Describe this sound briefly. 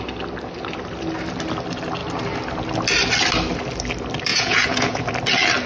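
Mutton gravy boiling in a large metal pot, a steady low bubbling.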